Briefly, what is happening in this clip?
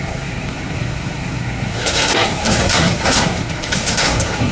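Angora rabbit moving about in hay on a wire cage floor.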